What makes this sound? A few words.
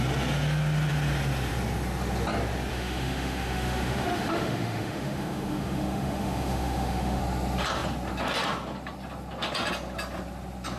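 excavator engine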